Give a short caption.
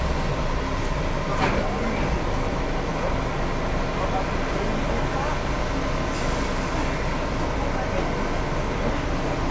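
Inside a Cercanías commuter train rolling slowly along a station platform: a steady low rumble from the train, with a few brief clicks.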